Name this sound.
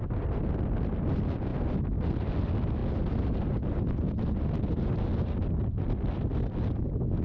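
wind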